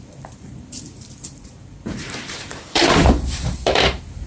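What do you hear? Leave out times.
Close handling noises: a soft rustle.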